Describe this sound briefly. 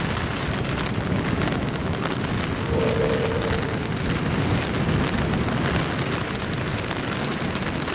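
Steady rain falling, an even hiss with no let-up.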